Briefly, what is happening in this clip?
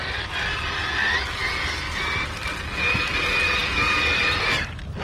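Whine of a scale RC crawler's electric motor and geared drivetrain, its pitch rising and falling with the throttle.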